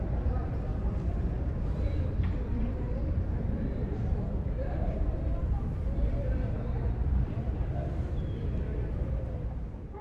Carrera, Bogotá, Colombia - Parque La Araña, Venecia
It is a park in the Venecia neighborhood in the south of the city. A constant wind is evident. Car and motorcycle engines passing from time to time through the quietest part of the neighborhood. Constant dog barking. People running and whistles and shouts of young people who inhabit the neighborhood, maintaining a common slang within the area.